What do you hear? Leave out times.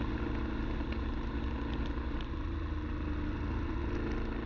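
BMW F 850 GS parallel-twin engine running through winding bends, its revs rising and falling, with wind rumbling on the bike-mounted camera's microphone.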